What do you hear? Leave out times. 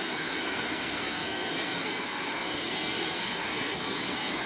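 Oxy-acetylene torch flame hissing steadily as a copper refrigerant line joint on an evaporator coil is brazed.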